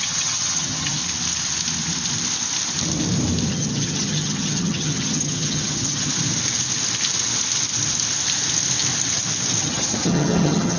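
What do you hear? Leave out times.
Heavy rain falling with a steady hiss, broken by four low rumbles of thunder that swell and fade.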